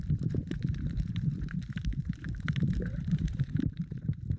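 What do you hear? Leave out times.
Muffled underwater water noise picked up by a submerged camera.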